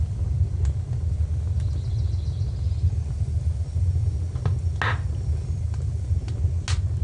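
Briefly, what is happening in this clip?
Outdoor ambience: a steady low rumble with faint starling chatter early on, and two sharp snaps.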